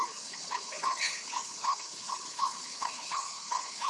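A steady series of short chirping animal calls, about three a second, each note briefly rising and falling in pitch, with one brief higher squeak about a second in.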